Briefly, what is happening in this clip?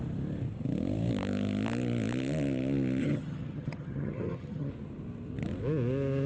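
Enduro dirt bike engine revving up and down under the rider's throttle, its pitch climbing and dropping repeatedly, with a few short knocks.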